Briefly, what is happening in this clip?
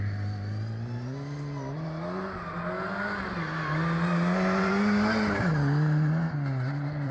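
Lada 2107's four-cylinder engine revving up and down repeatedly as the car is driven hard, with squealing tyres at times.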